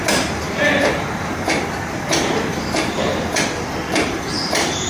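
Royal Enfield Bullet Standard 350's clutch lever being squeezed and released over and over, clicking about every two-thirds of a second. This is the clutch pumped repeatedly as part of a cold-start routine, done before kicking the engine over.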